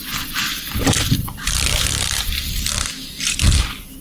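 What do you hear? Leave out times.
A bearded dragon chewing a large dragonfly, its body and wings crackling in the jaws.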